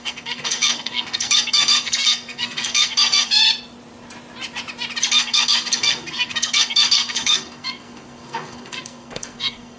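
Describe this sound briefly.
Male zebra finch singing.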